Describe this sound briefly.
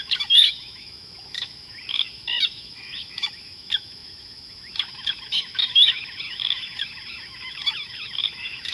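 Wild birds chirping and calling in many short, quick notes over a steady high-pitched insect drone.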